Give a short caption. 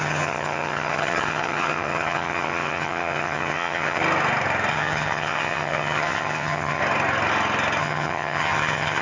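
Small petrol engine running steadily under load, driving a feed mixer through a pulley and worm gearbox while the ribbon agitator churns a full charge of about 160 kg of feed; the mixer was filled before the engine was started, as a strength test.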